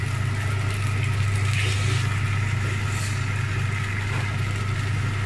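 Steady low mechanical hum of a kitchen fan running, with light scraping of a spatula stirring noodles in a non-stick frying pan. The sound cuts off abruptly near the end.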